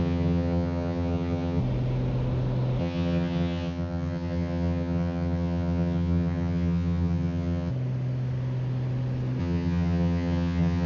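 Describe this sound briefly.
Single-engine light aircraft's engine and propeller droning steadily, heard from inside the cabin during the take-off roll and climb-out. The note holds steady throughout.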